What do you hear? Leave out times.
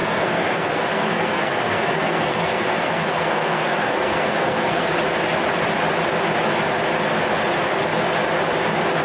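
Heavy rain falling on a corrugated zinc roof and on the leaves of a pucuk merah shrub, a steady, even hiss.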